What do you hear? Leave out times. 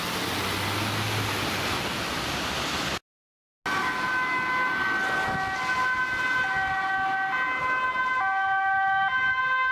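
Traffic noise on a wet road.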